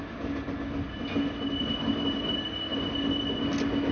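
Class 66 diesel freight locomotive's two-stroke V12 engine running with a steady drone as it hauls ballast wagons. From about a second in, a thin, steady, high-pitched wheel squeal sounds, typical of flanges grinding on curved track, with a couple of clicks near the end.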